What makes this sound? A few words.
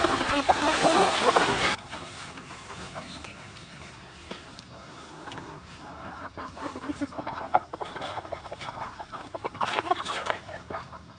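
chicken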